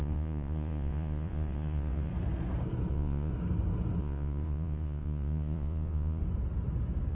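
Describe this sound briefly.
Saab 9000 Aero's turbocharged four-cylinder engine running while the car drives at speed, heard from inside the cabin together with steady tyre and road noise.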